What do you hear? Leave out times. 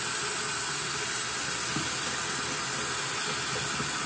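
Hot water running steadily from a bathroom sink tap, pouring over a frozen plastic medicine container held under the stream and splashing into the basin.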